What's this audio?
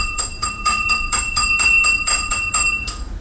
Sound effects > Other
Glass applause 12 (microtake)
applause, NT5, single, glass, clinging, stemware, cling, FR-AV2, individual, wine-glass, Tascam, solo-crowd, XY, person, indoor, Rode